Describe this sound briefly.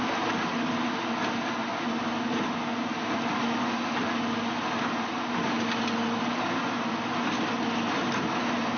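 Railroad tie puller working along the track, its engine and hydraulics running loud and steady with a constant hum as it pulls old wooden crossties out from under the rails.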